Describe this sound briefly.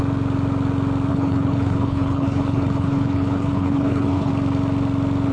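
A steady motor drone with a strong constant hum, unchanging in pitch and loudness throughout.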